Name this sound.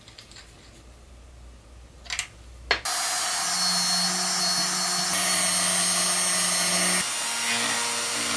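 rotary tool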